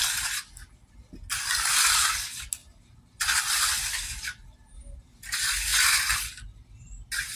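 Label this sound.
concrete trowel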